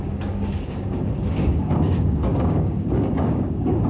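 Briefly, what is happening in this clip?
Heavy truck's diesel engine running as it drives off a ferry, with irregular metallic clanks and rattles as its wheels cross the steel ramp.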